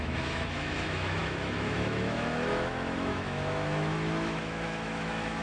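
Race car engine heard from inside the cockpit, under full throttle as the car accelerates, its pitch rising through the revs and then holding a steady high note for the last couple of seconds.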